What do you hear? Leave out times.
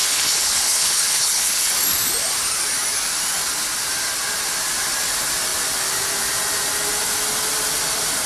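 General Electric F110-GE-100 afterburning turbofan running up on a hush-house test stand.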